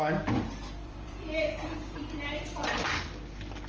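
Kitchen prep clatter: a few sharp knocks of a chef's knife and hands on a wooden cutting board as cut vegetables are gathered up. A brief loud voice sound at the start and faint talk in the background.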